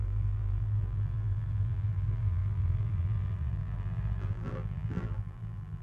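A small engine idling: a low rumble that settles into an even pulsing about three and a half seconds in, with a few light clicks.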